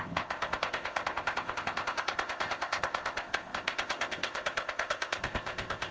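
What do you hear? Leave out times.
Excavator-mounted hydraulic breaker hammering hard rock in rapid, even blows, with the excavator's engine running under it.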